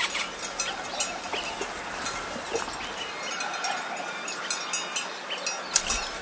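Livestock bells clinking and jingling irregularly as animals move, with a brief low bump about two-thirds of the way through.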